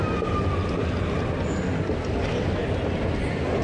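Moving walkway running with a steady low rumble under busy terminal ambience, with a few faint clicks and a faint steady tone in the first second.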